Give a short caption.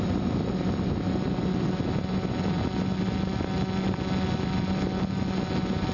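A drone's electric motors and propellers running steadily as it hovers, heard through the camera on the drone itself: a constant hum at one pitch over a rushing noise.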